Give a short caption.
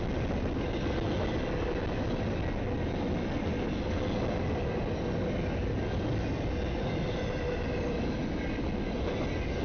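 Freight train's double-stack intermodal well cars rolling past close by: a loud, steady rumble of steel wheels on rail, with a steady ringing tone running through it.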